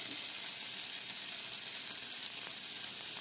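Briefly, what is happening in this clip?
Bacon strips frying in a small nonstick pan on a portable gas stove: a steady high sizzle with a few faint pops.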